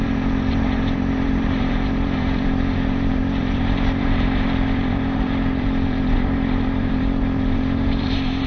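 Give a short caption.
Yamaha Cygnus scooter's single-cylinder engine running steadily at cruising speed, an even drone that holds one pitch throughout.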